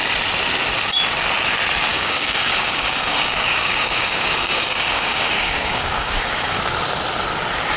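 Food sizzling faintly in a frying pan, with one sharp metal clink about a second in.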